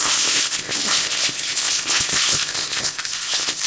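Small clear plastic bags of diamond-painting drills crinkling as they are handled and shuffled about, a dense, irregular run of crackles.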